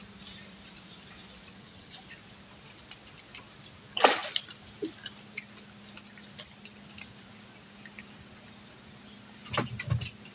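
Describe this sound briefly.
Steady, high-pitched insect chorus, like crickets.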